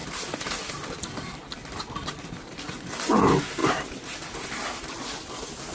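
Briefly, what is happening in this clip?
Close-up eating sounds of a man gnawing and chewing braised meat held in his gloved hand.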